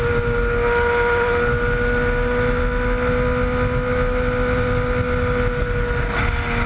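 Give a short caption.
Sport motorcycle's engine running steadily at highway cruise in fourth gear, under heavy wind rush.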